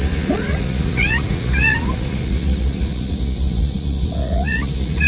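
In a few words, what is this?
cat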